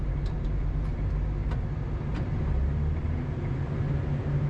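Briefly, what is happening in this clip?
Doosan DL250 wheel loader's diesel engine running steadily, heard from inside the cab.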